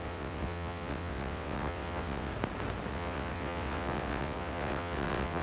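Steady hiss of an old optical film soundtrack with a low hum and scattered faint crackles; no other sound stands out.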